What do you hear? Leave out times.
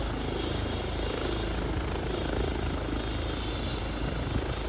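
Rescue helicopter running on the ground, turbine engines and main rotor turning, with a steady high turbine whine over the rotor noise.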